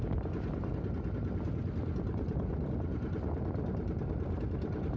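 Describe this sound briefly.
Small engine of a motorized outrigger fishing boat running steadily at sea.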